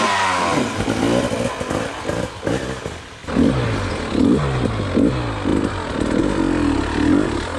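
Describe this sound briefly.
Off-road dirt bike engine revving up and easing off again and again, its pitch rising and falling in quick rapid cycles, with a few sharp knocks.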